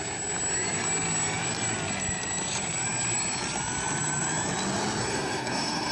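Electric motor and propeller of a Parkzone T-28 Trojan radio-controlled model plane running under throttle while it moves along the ground. It gives a steady high-pitched whine with gliding pitch changes, and the whine steps down in pitch about five and a half seconds in.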